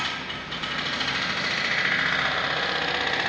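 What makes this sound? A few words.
jackhammer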